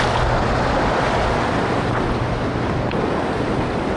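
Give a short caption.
Fast river water rushing over a rocky riffle.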